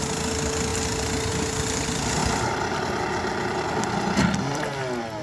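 Antique outboard motor running steadily, with a sharp click about four and a half seconds in; near the end its pitch falls as the engine slows.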